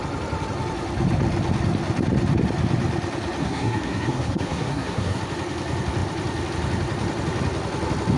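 A small engine running steadily, with low rumbling noise on the microphone that swells at times and a single sharp click about halfway through.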